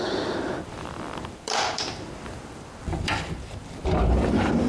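A few sharp clicks, then about four seconds in a steel tool chest drawer rolling open on its slides with a low rumble.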